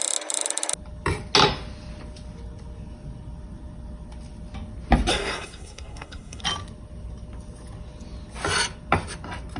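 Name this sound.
knife chopping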